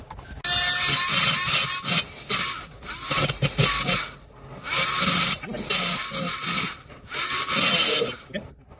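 Right-angle die grinder with a carbide burr cutting the port walls of a Yamaha RX135 two-stroke cylinder. It grinds in spells of a second or two with short breaks, its pitch wavering, and stops shortly before the end.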